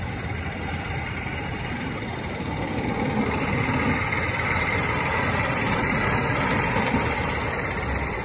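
5-inch gauge live steam model of an LNER B1 locomotive running on a miniature railway with a rider aboard: a steady mix of steam working and wheels on the rails, growing louder as it comes close about halfway through, then easing as it draws away.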